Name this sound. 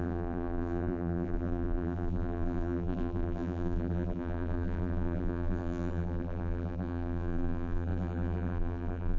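metro train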